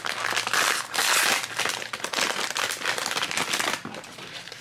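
Blind-bag toy wrapper being torn open and rummaged by hand, with a dense run of sharp crinkles and crackles that eases off about a second before the end.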